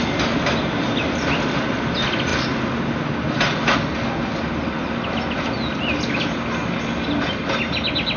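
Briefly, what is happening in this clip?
A freight train of tank wagons and open wagons rolling away, its wheels clicking over the rail joints as it fades steadily into the distance.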